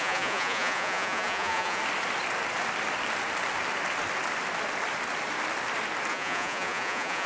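Steady, continuous audience applause in a concert hall.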